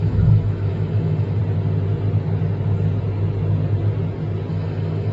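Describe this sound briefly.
Steady low hum.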